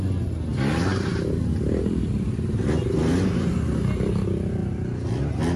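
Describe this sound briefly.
Lowered Honda Civic sedan's engine being revved repeatedly, the pitch climbing and dropping back several times as the car creeps forward.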